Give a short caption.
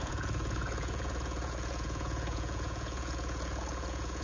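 Electric hand mixer running steadily, its wire beaters whirring through a thin, frothy flan batter of eggs, cream cheese and milk in a ceramic bowl.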